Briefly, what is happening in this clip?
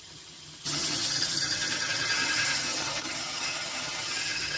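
Belt grinder grinding the edge bevels of a 5160 spring-steel card blank, a steady grinding hiss with two short breaks.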